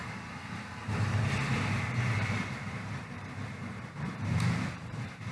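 Low, uneven rumbling background noise, louder from about a second in, with one sharp click about four and a half seconds in.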